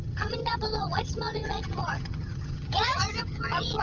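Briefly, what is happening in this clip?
Steady low rumble of a car in motion, heard from inside the cabin, with high-pitched children's voices talking at intervals over it.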